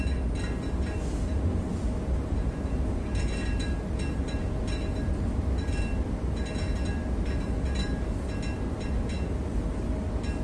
Soundscapes > Indoors
Library air-conditioner sound
Sound inside of a library in cesena
italy, cesena, field-recording